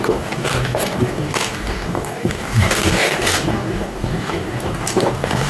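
A person chewing a bite of kebab close to the microphone: irregular soft clicks and wet smacks of the mouth, with no words.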